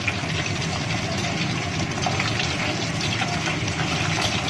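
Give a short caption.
Hot oil sizzling as chicken wings deep-fry in a saucepan.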